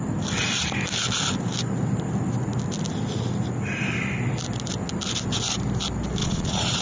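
Irregular scraping, crackling and clicking in an Alexandrine parakeet's wire cage as the bird moves about on the bars and seed-strewn floor, in two spells: one about a second in and a longer one from about four and a half to seven seconds in.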